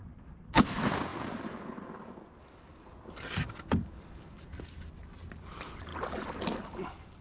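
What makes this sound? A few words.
shotgun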